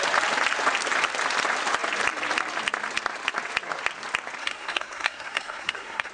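Audience applauding, dense at first and thinning into scattered separate claps that fade away.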